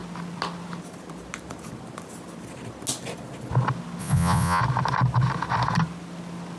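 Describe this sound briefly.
Scattered sharp clicks and taps from handling a smartphone's small parts during a screen repair.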